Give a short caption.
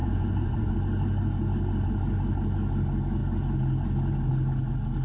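Chevrolet Camaro engine idling steadily through its quad-tip exhaust.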